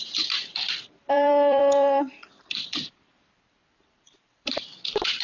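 A woman's voice over a video call breaking up on a poor internet connection: clipped, clicky scraps of speech, a flat buzzing tone held for about a second where the audio stalls, and a dropout to silence partway through.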